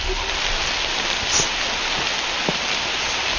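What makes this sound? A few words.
rain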